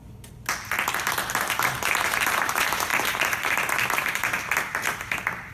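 A small group applauding, starting suddenly about a second in and dying away near the end.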